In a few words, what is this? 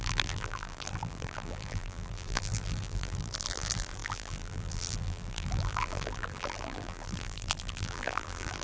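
canoe paddling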